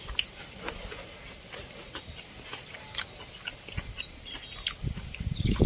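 Close-up chewing of a mouthful of rice and stew, with small wet clicks and smacks from the mouth. The low rumbling grows louder near the end.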